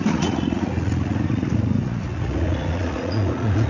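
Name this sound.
motor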